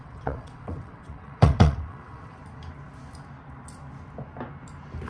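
Wooden spoon stirring a stew in a stainless steel pot with small scraping clicks, then two sharp knocks close together about one and a half seconds in, typical of the spoon being tapped on the pot's rim. A faint steady low hum runs underneath.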